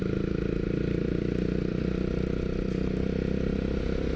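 Honda CBR150R's single-cylinder engine running steadily as the motorcycle cruises, with wind and road noise.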